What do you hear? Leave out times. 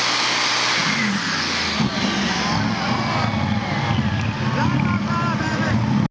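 Super Stock pulling tractor at full throttle dragging the weight transfer sled.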